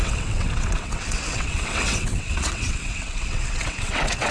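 Wind buffeting the microphone of a handlebar-mounted action camera as a mountain bike rolls along a dirt track, with tyre noise and a few clicks and rattles from the bike. The loudest rattles come in a short cluster near the end.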